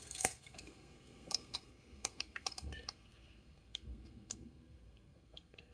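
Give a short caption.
Hands handling a plastic scale-model airliner wing and its molded plastic packaging tray.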